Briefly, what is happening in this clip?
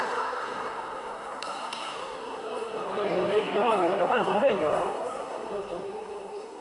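Celluloid-type table tennis ball being struck back and forth, short sharp ticks of ball on rubber paddles and on the table, coming in irregular runs of rallies with pauses between points.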